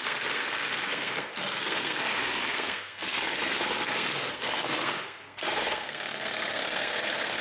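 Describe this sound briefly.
Airsoft electric gun gearbox firing on full auto.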